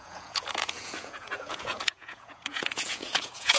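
A puppy panting close by, with scattered short clicks and rustles.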